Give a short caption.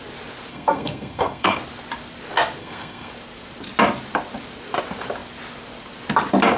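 Screwdrivers and a nut driver being set down one at a time into a magnetic holder in a tool chest drawer: scattered light clicks and clinks of tool shafts and handles.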